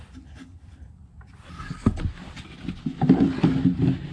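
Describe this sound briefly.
A plastic ammo can being handled and set onto a wooden shelf.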